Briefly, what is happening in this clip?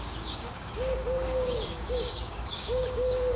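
A dove cooing.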